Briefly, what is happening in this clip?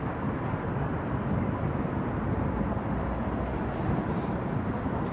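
Traffic on a busy city street.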